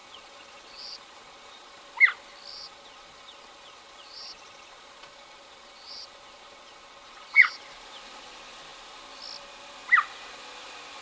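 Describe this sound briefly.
Cheetah chirping: three short, high-pitched, bird-like calls that drop in pitch.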